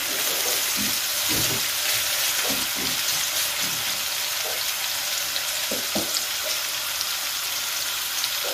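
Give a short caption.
Sliced onion, garlic and paprika sizzling in olive oil in a frying pan, stirred with a spoon that scrapes and taps against the pan.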